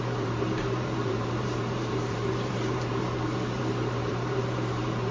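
Steady low hum with an even background hiss, unchanging throughout, like a room's fan or appliance running.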